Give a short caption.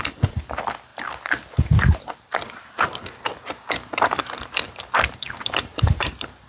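Close-miked chewing of a soft mint chocolate cream bun topped with chocolate cookie crumbs: wet mouth clicks and soft crunching.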